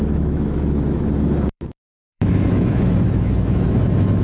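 Steady drone of the Lisunov Li-2's two nine-cylinder air-cooled ASh-62IR radial engines and propellers in flight, heard from inside the cabin. The sound cuts out for about half a second about two seconds in, then resumes.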